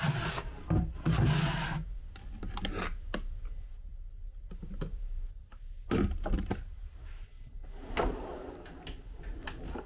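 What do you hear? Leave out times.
Wooden drawer and cabinet being handled: scattered knocks and thuds.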